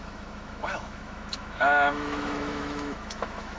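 A man's drawn-out hesitant "umm" about two seconds in, held at one steady pitch for over a second, over a steady low background rumble.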